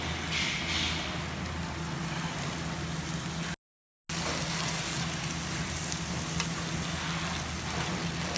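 Tuna steak sizzling and crackling on a grill, over a steady low hum. The sound cuts out briefly about three and a half seconds in.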